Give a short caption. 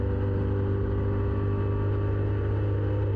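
Race car engine running hard at racing speed, its pitch climbing and dropping back several times as the car accelerates and lifts.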